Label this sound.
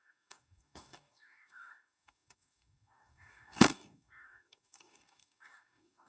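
axe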